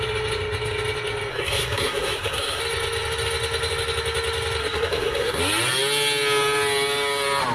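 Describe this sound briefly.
Polaris Indy 650 snowmobile's piped three-cylinder two-stroke engine running steadily at low revs.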